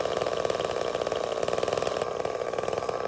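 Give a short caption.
Vintage Homelite two-stroke chainsaw running.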